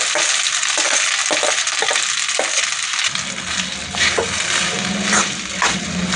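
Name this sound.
stirring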